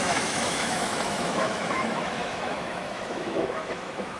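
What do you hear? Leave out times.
Narrow-gauge steam locomotive running, with a steady hiss of steam and running noise.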